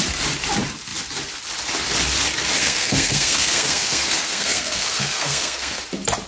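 Thin plastic bag rustling and crinkling in irregular handfuls as it is pulled off a bread maker.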